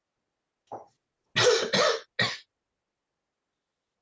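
A person coughing: a faint short sound about a second in, then three quick coughs in a row, the first two the loudest.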